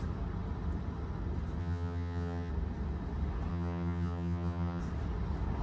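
Scania K230UB OmniLink bus's five-cylinder diesel engine idling steadily with the bus standing still, heard from inside the passenger cabin.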